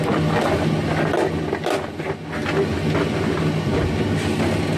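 Sharp clicks and knocks of a plastic jar, its lid and lumps of rock sugar being handled and dropped into a pot, about seven in all, over a steady low hum.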